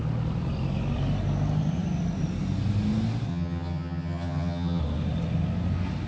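Engines of 4x4 pickup trucks, a Toyota Hilux and then a Mitsubishi L200, running at low revs as they roll slowly past one after another, with a brief rise in engine pitch about two and a half seconds in.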